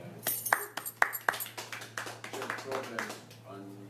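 Scattered hand claps from a small club audience, a handful of separate sharp claps in the first couple of seconds, with voices mixed in.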